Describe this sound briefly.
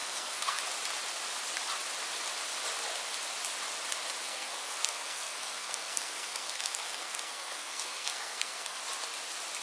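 Light rain falling steadily: a soft, even hiss with many sharp individual drop taps scattered through it.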